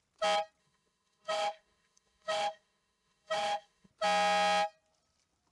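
Air horn sounding four short blasts about a second apart, then one longer blast near the end: the countdown and start signal of a sailing race.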